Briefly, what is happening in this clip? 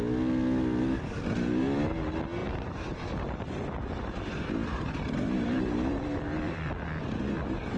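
Husqvarna dirt bike engine revving hard and easing off over and over as the rider accelerates along the track.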